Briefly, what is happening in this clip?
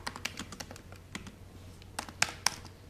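Typing on a laptop keyboard: quick runs of key clicks in short bursts, with brief pauses between them while a chat message is written.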